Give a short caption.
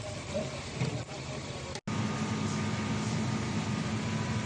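Fish pieces deep-frying in hot oil in a large steel wok, sizzling, with a metal skimmer scraping and stirring against the pan.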